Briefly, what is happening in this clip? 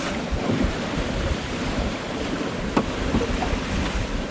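Wind and sea water rushing around a sailing boat, a steady wash of noise with gusts of wind buffeting the microphone.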